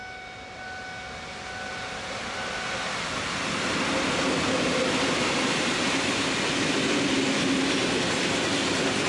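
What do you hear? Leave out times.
A level crossing's warning bell rings in steady repeated tones.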